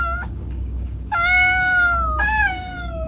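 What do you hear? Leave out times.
Domestic cat meowing over and over, about fifteen short calls that each rise and fall in pitch.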